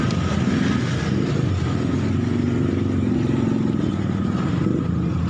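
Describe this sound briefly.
Busy road traffic: cars and motorcycles passing in a continuous stream of engine noise.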